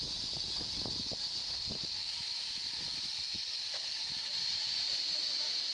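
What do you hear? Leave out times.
Passenger train running on rails, heard from inside a coach: a steady rumble and clatter from the wheels, broken by several abrupt cuts.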